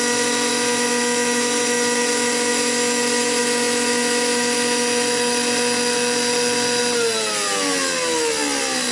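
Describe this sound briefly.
Jet JWTS-10 table saw running steadily while its blade is slowly cranked up through a walnut zero-clearance insert, cutting the blade slot.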